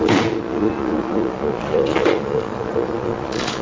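Aluminium amplifier chassis being handled and set down on a workbench: a sharp knock a moment in and a lighter knock about two seconds later, with faint small clicks near the end.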